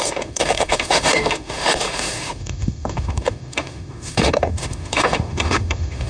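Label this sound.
knife cutting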